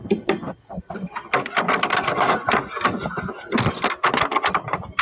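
A handheld microphone being handled, giving a run of clicks, knocks and rubbing noise, mixed with an indistinct voice.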